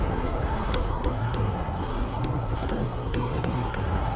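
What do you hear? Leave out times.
Steady rush of wind and road noise while riding.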